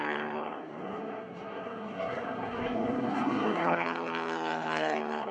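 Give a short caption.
North American SNJ-5 Texan's Pratt & Whitney R-1340 Wasp radial engine and propeller running during aerobatic manoeuvres. The drone shifts in pitch as the plane dives and turns.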